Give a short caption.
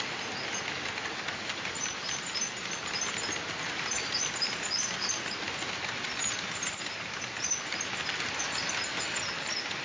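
HO scale model freight cars rolling past on the track: a steady metallic rolling hiss from the wheels.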